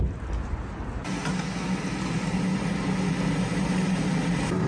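Meat sizzling on a tabletop charcoal barbecue grill, under a steady low hum, with a single knock just before it starts.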